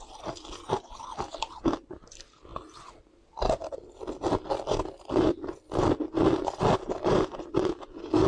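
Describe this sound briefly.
Close-up crunching and chewing of frozen, frost-coated ice balls bitten off a skewer: a dense run of crisp crunches, broken by a few short pauses.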